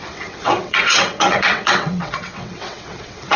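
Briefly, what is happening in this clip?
Irregular metal clicks, clanks and knocks of table-saw parts and hand tools being handled during assembly.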